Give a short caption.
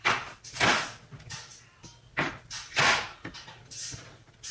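Kitchen knife chopping small sweet peppers on a plastic cutting board: sharp knocks of the blade through the pepper onto the board, coming in quick runs with short pauses between them.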